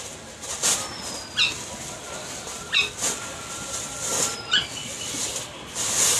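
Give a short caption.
Small birds chirping.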